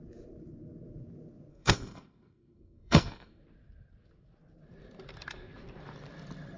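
Two shots from a 12-gauge over/under shotgun, both barrels fired one after the other about a second and a quarter apart, each a sharp bang with a short fading tail. A few seconds later come soft rustling and small clicks.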